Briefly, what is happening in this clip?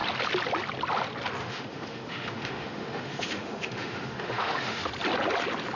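Water splashing and sloshing irregularly over a steady rushing noise.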